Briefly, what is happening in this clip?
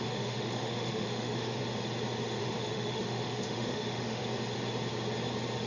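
Steady mechanical hum with a low drone and an even hiss, like a fan or appliance running, with a few faint clicks.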